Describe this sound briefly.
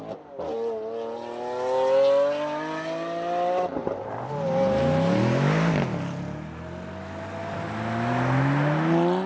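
Lamborghini Aventador V12 accelerating hard through several upshifts: each gear is a rising howl cut off by a sudden drop in pitch as the next gear engages.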